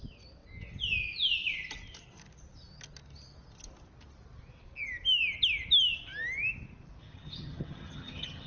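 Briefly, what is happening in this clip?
Caged all-black songbird singing.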